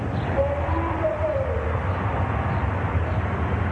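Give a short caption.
Tennis stadium crowd murmuring between points, a steady mass of many overlapping talking voices.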